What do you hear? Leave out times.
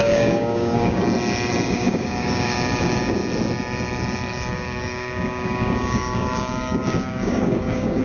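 DL-50 single-cylinder two-stroke gas engine turning the propeller of a quarter-scale Extra 300S RC airplane during takeoff and flight.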